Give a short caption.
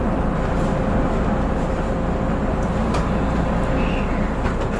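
JR Central 313 series electric train heard from inside the cab: a steady running rumble of wheels on rail and traction equipment as it runs into a station.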